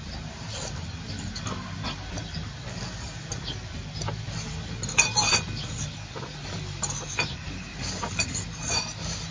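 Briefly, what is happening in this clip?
Metal spoon clinking and scraping against a ceramic bowl while noodles are eaten, in scattered sharp clinks.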